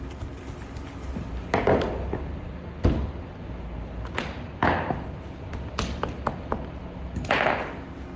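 Irregular sharp knocks and slaps, about six loud ones with smaller taps between, some trailing off in a short falling swish: a baker pressing and shaping Uzbek flatbread dough with a wooden stamp and his hand on a round board.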